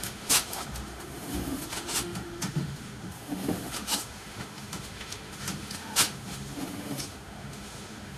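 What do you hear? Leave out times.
Edge of a brayer scraping and tapping lines into cold wax on a painting panel.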